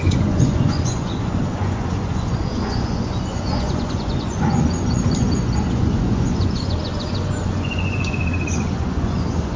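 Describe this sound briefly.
Birds chirping.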